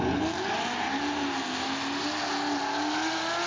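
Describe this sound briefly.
Chevy SS 6.2-litre V8 and Jeep Grand Cherokee SRT8 V8 launching side by side at wide-open throttle in a drag race.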